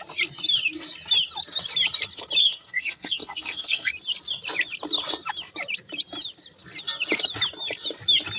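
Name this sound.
bird chicks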